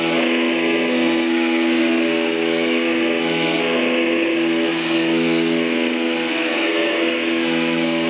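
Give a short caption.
A Piper Aztec's two six-cylinder Lycoming engines and propellers running steadily at climb power, heard inside the cockpit.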